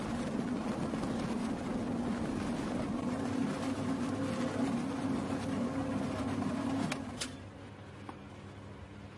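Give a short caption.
Anvil commercial planetary mixer with a wire whisk running steadily.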